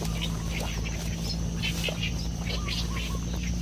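Small birds chirping in short, scattered calls over an insect's steady high-pitched drone.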